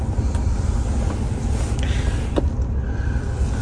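Steady low rumble inside a car cabin, with a few faint clicks.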